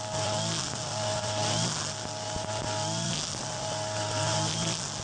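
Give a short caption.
Mitsubishi backpack brush cutter fitted with a nylon trimmer line, its small engine buzzing steadily at high speed as the spinning line cuts grass. The pitch wavers a little as the line meets the grass.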